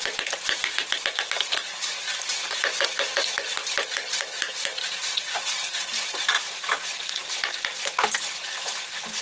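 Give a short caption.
Bursts of sharp clicking and scraping as the hole saw is handled against the drill-press table.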